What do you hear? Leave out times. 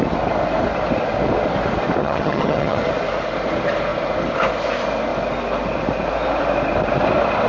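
Scania R420 truck's diesel engine running at low revs.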